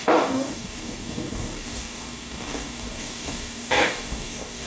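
Sliced bell peppers and red onions frying in oil on an electric griddle, a steady sizzle. Two sharp knocks come right at the start, and a wooden spatula scrapes the vegetables across the griddle about four seconds in.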